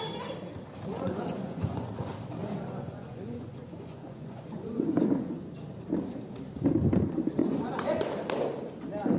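Kabaddi players' feet stamping and slapping on the foam mat during a raid, mixed with shouted voices; the loudest thuds and shouts come about halfway through and again about two seconds later.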